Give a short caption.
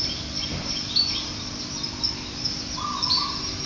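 Birds chirping rapidly and continuously.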